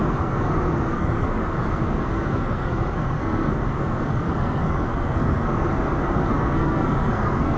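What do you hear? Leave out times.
Steady road noise of a car cruising at about 60 mph, heard from inside the cabin: low tyre and engine hum with little change.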